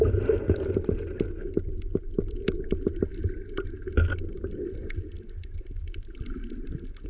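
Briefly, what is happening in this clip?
Muffled underwater sound picked up by a GoPro held below the surface: a steady low rumble of moving water with many scattered short clicks and crackles.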